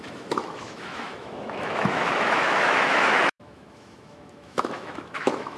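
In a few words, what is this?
tennis ball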